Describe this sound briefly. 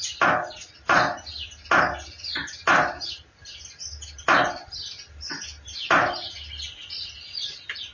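A long series of short, sharp clicks.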